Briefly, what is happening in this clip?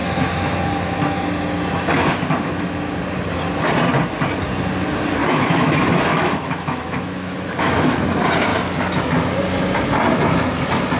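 A Tata Hitachi 200 Super Plus hydraulic excavator's diesel engine runs steadily under digging load. Frequent irregular clanks and scrapes come from the steel bucket and tracks working against rock and loose stone.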